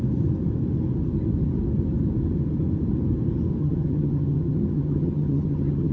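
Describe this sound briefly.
Airliner cabin noise: a steady low rumble of engines and airflow, with a faint steady hum above it.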